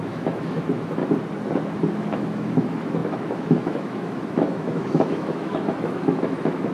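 Many distant fireworks and firecrackers popping and banging irregularly, overlapping into a continuous crackle over a low rumble.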